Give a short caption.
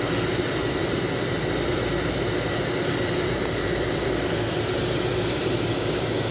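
Jet airliner running steadily on the apron: a loud, even rush with a steady whine over a low rumble.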